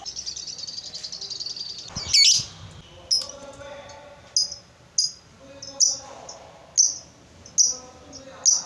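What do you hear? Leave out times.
Lovebird calling.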